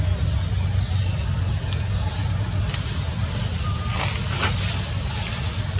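Steady high-pitched drone of an insect chorus in the forest, over a constant low rumble, with a few faint clicks about two thirds of the way in and near the end.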